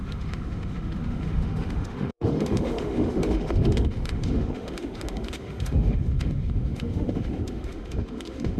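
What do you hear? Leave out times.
A vehicle driving past on a hail-strewn highway.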